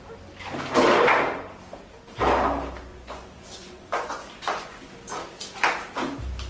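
Scuffling of a physical struggle between two people: irregular rustling and shuffling, with a dull thump about two and a half seconds in and another near the end. A wooden dining chair scrapes and knocks as one of them is pushed down into it.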